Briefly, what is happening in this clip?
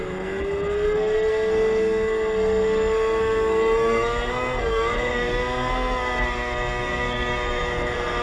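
Snowmobile engine running at speed.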